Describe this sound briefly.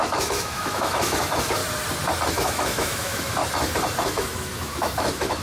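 Seoul Metro VVVF electric multiple unit running past.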